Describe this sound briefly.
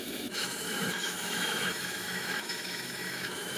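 Wood lathe spinning a large wooden blank while a hand-held turning tool cuts its outside, throwing long shavings: a continuous rough, hissing cut over the lathe's steady motor hum.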